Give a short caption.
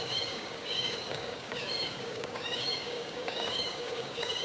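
Baby macaque screaming to call its mother.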